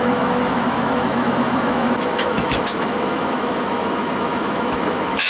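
Steady background hum, with a few light metal clicks around two and a half seconds in as a ball bearing is handled onto a steel shaft. Near the end an angle grinder suddenly starts grinding on steel, loud and high-pitched.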